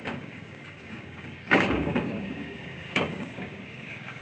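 Knocks and clatter as the mill's plastic chute pipe and metal parts are handled by hand: a loud thud about two seconds in, and a sharp knock about a second later.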